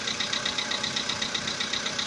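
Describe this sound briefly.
Volkswagen Polo Sedan's 1.6 CFNA four-cylinder petrol engine idling with a rapid, even knock. The knock appeared at about 80,000 km.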